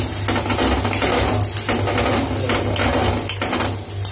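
A steel spatula scraping and clinking against a metal kadai, in quick irregular strokes, as crumbled paneer bhurji is stirred and tossed.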